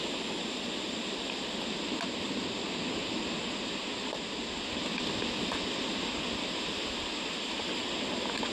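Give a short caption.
Steady rush of sea water washing at the shore.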